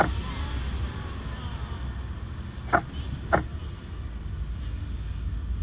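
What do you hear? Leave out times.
Camera shutter clicking.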